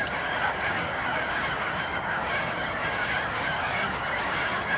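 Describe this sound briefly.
A large flock of geese in flight, calling continuously: a dense, steady din of many overlapping honks.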